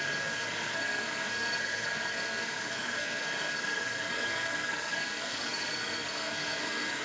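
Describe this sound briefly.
Jet engines of an Aeromexico airliner taxiing in to the gate: a loud, steady whine with high, even whistling tones over a rush of noise.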